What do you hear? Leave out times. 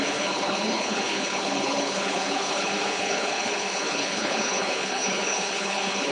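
DJI Phantom 4 quadcopter hovering, its four motors and propellers giving a steady multi-toned buzz that wavers slightly in pitch as the drone holds position.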